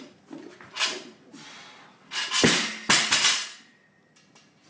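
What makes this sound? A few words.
barbell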